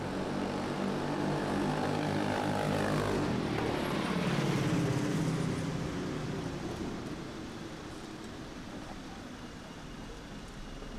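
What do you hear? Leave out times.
Street traffic, with a motor vehicle passing close by.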